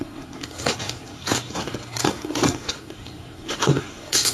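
A tape-wrapped cardboard parcel being handled and turned over on a tiled floor: a series of light taps and crinkles of the plastic wrapping, a sharper knock about four seconds in, and a short hissing rustle near the end.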